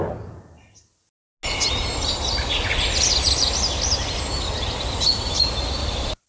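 Outdoor garden ambience: a steady noise bed with small birds chirping in short, quick high notes, busiest about a second after it begins and again later. It starts suddenly after a short fading sound and a moment of silence, and cuts off abruptly near the end.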